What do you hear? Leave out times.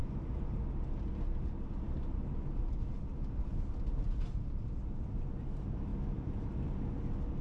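Steady low rumble of a car's engine and tyres on the road, heard from inside the moving car, with a faint constant hum.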